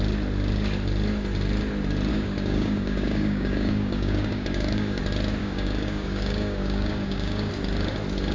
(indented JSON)
{
  "title": "cologne, oberlaender wall, friedenspark, rasen mähen",
  "date": "2008-06-20 14:22:00",
  "description": "städtische parkpflegearbeiten, vormittags\nsoundmap nrw:\nsocial ambiences/ listen to the people - in & outdoor nearfield recordings",
  "latitude": "50.92",
  "longitude": "6.97",
  "altitude": "52",
  "timezone": "Europe/Berlin"
}